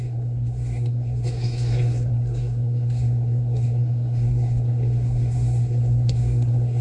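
Cartridge razor scraping through shaving cream and stubble on the sideburn and cheek in short irregular strokes, over a steady low hum.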